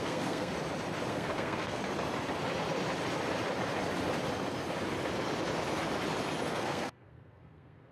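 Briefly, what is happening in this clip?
KiwiRail container freight train passing close by: loud, dense wheel-on-rail noise from the rolling wagons.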